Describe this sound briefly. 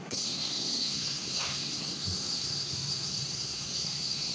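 High-pitched hiss from inside a Polytron u Slim CRT television's chassis while it is powered, the fault symptom of a set whose B+ supply voltage drops; where on the board it comes from is not yet found.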